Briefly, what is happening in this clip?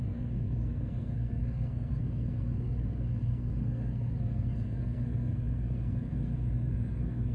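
13.5K BTU Dometic rooftop air conditioner running: a steady low hum of its compressor and fan.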